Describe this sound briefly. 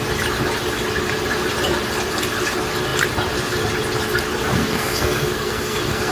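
Aquarium filter running: a faint steady hum with water trickling and a few light drips.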